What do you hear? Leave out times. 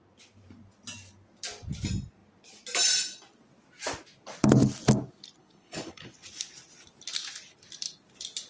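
Irregular clinks, knocks and rustles of dishes, utensils and handling in a kitchen.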